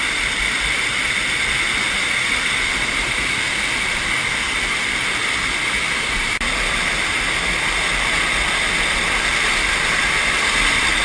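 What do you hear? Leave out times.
River rapids rushing over and between rock boulders: a steady noise of churning whitewater.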